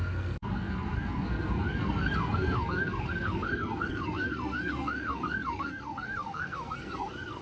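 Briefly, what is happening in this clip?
Fire truck siren wailing in slow rising and falling sweeps.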